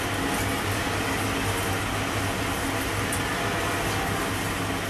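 A concerto of five swinging church bells tuned in E-flat (Pruneri of Grosio, 1892 and 1900), rung by hand with ropes in the Ambrosian style, heard from the ringers' position in the tower: the bells' tones overlap into a steady, dense ringing.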